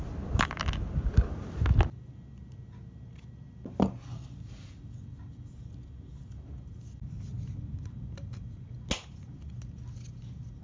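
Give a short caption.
Side cutters snipping through steel paper-clip wire.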